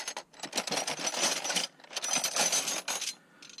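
Steel combination spanners clinking and rattling against each other as a gloved hand rummages through them in a plastic toolbox tray. The clatter comes in three long runs with short pauses between.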